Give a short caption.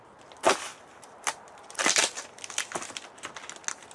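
Scissors cutting open a taped cardboard box: a series of sharp snips and crunches of blade through packing tape and cardboard.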